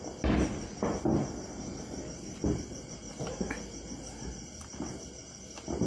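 Knife blade cutting through a sheet of kaju katli, knocking several times at irregular intervals on the surface beneath. Crickets chirp steadily behind it.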